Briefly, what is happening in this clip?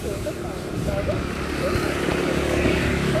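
A motorbike engine running on the road, growing gradually louder as it approaches, with distant voices.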